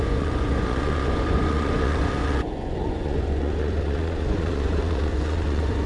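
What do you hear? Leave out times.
Road vehicle on the move: a steady low engine and road rumble.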